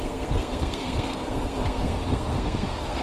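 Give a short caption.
Wind rumbling over the microphone of a mountain bike on the move, with tyre noise and scattered small rattles and clicks from the bike.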